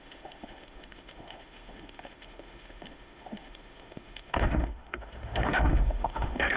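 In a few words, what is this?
speargun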